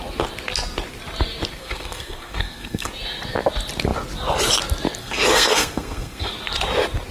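Close-up chewing and biting of a soft, charred-tortilla steak taco, with small wet mouth clicks and smacks throughout. One louder noise, about half a second long, comes about five seconds in.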